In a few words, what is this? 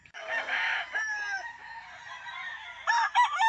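rooster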